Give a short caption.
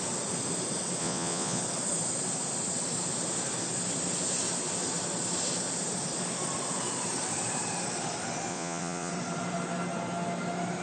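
KT20-120 hydrogen torch flame burning with a steady high hiss as it heats the steel for a weld.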